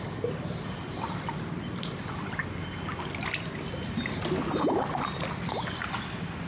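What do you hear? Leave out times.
Canoe paddle strokes beside a wooden canoe: the blade swishes through calm water and water trickles and drips off it.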